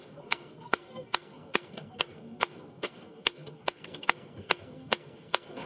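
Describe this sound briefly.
Hand hammer forging a red-hot steel knife blade on a steel post anvil.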